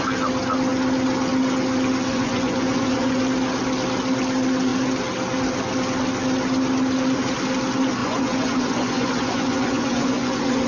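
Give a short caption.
Tour boat's engine running steadily, a constant low drone, under an even hiss of water and wind as the boat cruises across the lake.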